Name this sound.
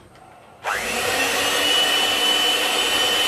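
hand mixer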